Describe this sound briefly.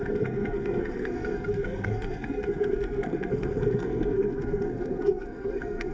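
A boat engine heard through the water as a steady drone, with a light crackle of many small clicks over it.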